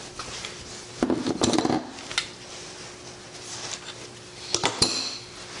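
Metal tools and parts clinking and clattering on a workbench: an adjustable wrench being set down while a brass fitting and the temperature-switch sensor are handled. There is a cluster of clinks about a second in, and a short ringing clink near the end.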